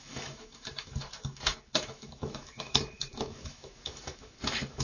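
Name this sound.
door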